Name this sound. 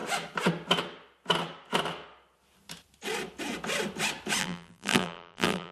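drill and table saw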